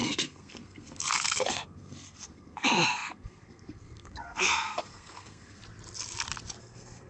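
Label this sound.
crunching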